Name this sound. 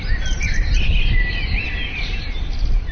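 songbird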